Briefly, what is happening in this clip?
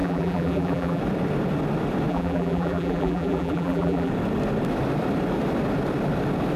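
Steady road and engine noise from inside a moving car on an icy interstate.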